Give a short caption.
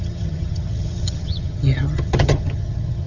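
Steady low hum of a car's engine heard from inside the cabin.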